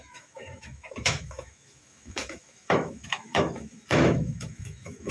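Irregular sharp knocks and clacks on the plastic cabinet of a Whirlpool top-load washing machine as a screwdriver works out the screws holding its top panel. About six louder knocks come among smaller clicks.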